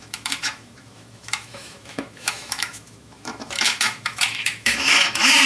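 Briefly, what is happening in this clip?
Small metal and plastic parts of a vintage Nylint toy roadster clicking, clinking and rattling as they are handled and fitted together, with wheels being pushed onto the axles. The sound comes in several short clusters with quiet gaps between.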